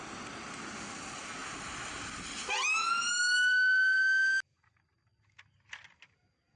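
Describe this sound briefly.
A steady rush of traffic noise.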